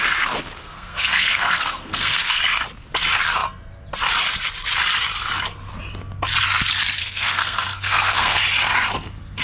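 Steel hand trowel scraping over a concrete slab in repeated long strokes, about one a second. This is a finishing pass on partly set concrete, three hours after the pour.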